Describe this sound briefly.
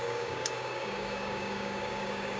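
Creality Ender 5 Plus stepper motors, driven by the silent V2.2 mainboard, auto-homing the axes: a faint low hum that changes pitch in stages as each axis moves and stops, with a few small clicks, over the steady whir of the cooling fans. The motor noise is very quiet, the sign of the silent stepper drivers.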